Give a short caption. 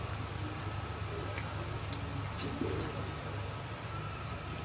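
Outdoor background with a steady low rumble, a few sharp clicks scattered through it and some faint, brief chirps.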